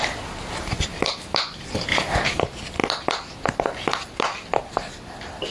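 Bubbles of a square rainbow silicone pop-it fidget toy being pressed in one after another: about a dozen sharp pops, irregularly spaced, starting about half a second in and stopping near the end.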